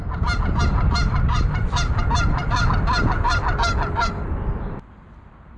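Canada geese honking over and over, about three calls a second, over a heavy low rumble. The honking cuts off abruptly about four and a half seconds in, leaving faint steady background noise.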